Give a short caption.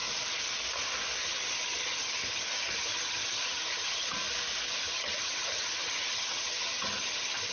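Chopped bacon sizzling in its own fat in an enamelled cast-iron Dutch oven, stirred with a wooden spoon that knocks and scrapes against the pot now and then.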